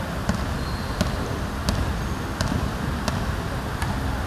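A basketball being dribbled on a wooden gym floor: a steady, even bounce about three times every two seconds, over a low background hum.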